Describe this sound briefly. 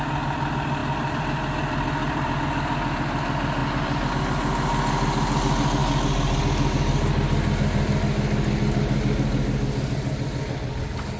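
Fire engine's diesel engine running at idle.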